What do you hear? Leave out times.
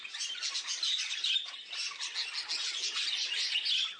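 Budgerigars chattering and warbling without pause, a dense stream of quick high chirps and squawks.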